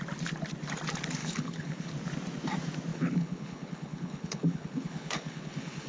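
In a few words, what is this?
fish splashing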